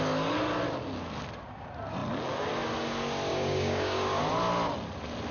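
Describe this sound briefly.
Drag-racing cars launching at full throttle, one run after another: the engine's pitch climbs hard, drops at each gear change and climbs again.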